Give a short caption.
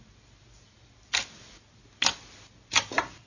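Crunchy iceberg slime crackling and crunching as fingers press through and break its dried crust, a dense run of crisp crackles.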